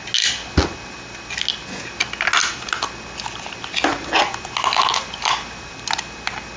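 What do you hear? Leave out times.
Small plastic Minnie Mouse Pocket Lock-It toy houses being handled: a scatter of sharp plastic clicks, snaps and knocks as the houses are folded shut, their keys worked and the houses set down.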